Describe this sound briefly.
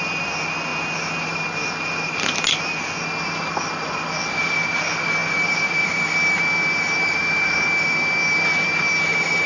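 Crickets singing at night.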